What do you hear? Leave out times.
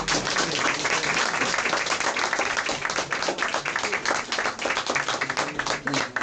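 A small group of people applauding.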